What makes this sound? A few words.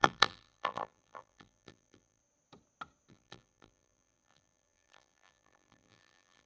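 wood chopping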